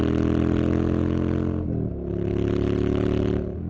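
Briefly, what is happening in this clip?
Motorcycle engine pulling through the gears: its pitch climbs under throttle and drops back at each shift, several times over, with bursts of rushing noise at the higher revs and a few sharp clicks.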